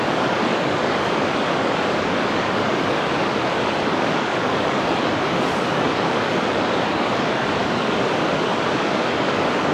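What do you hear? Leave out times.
Steady, even rushing of a mountain river in the gorge below, unchanging throughout.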